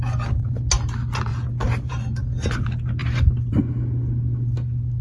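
Scattered light clicks and rustles of hands working around the copper refrigerant lines, fitting the TXV's sensing bulb, over a steady low hum.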